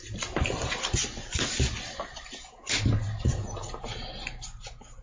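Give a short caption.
Sleeved Magic: The Gathering cards being handled and shuffled in the hands: irregular light clicks and snaps, over a faint steady low hum.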